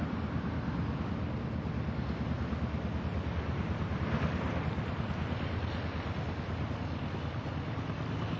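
A canal narrowboat's engine running at a steady low chug as the boat motors along the canal.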